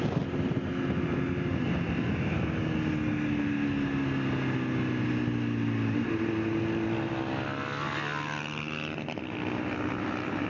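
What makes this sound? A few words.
motorcycle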